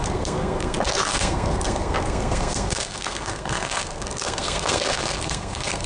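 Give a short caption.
Cardboard product box being opened by hand.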